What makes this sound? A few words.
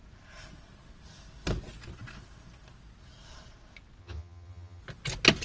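car keys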